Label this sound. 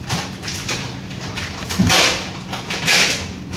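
cloth wiping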